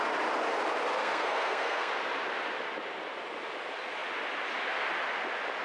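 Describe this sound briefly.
Steady road noise of a car driving in city traffic.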